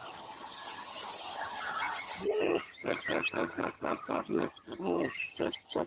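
Hippopotamus calling: a rapid series of deep grunting honks, about four a second, starting about two and a half seconds in after a rising rush of noise.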